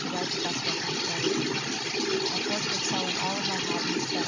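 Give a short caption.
Steady, unbroken rushing water with faint, indistinct layered voices murmuring beneath it, the affirmations of a subliminal track buried under the water sound.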